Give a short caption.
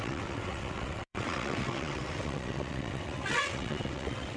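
Steady road and engine noise heard from inside a moving vehicle in traffic, with short horn toots from surrounding vehicles now and then.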